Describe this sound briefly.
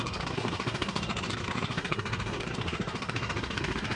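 A small engine running steadily with a rapid, even chugging.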